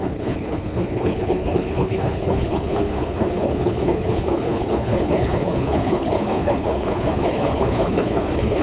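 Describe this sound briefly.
SMRT C151 metro train heard from inside the car as it runs. There is a steady rumble of wheels on rail and a hum from the drive.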